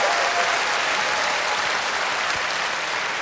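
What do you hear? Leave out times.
A large hall audience applauding after a joke, a dense steady clapping that slowly fades.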